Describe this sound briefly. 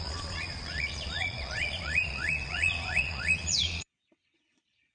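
Birds chirping over a steady high insect trill.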